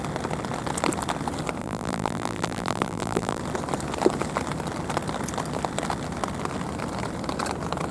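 Steady rain falling: a continuous hiss dotted with many separate small drop ticks.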